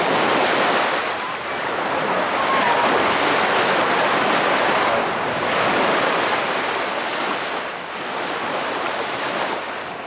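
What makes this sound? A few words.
waves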